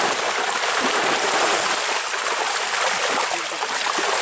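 Water splashing and churning steadily as a net crowded with large fish is drawn in and the fish thrash at the surface.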